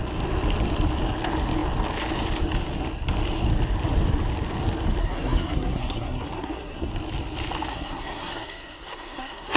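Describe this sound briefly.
Mountain bike descending a trail: wind rushes over the microphone and the bike rattles over rough ground.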